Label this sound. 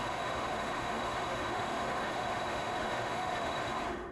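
lathe motor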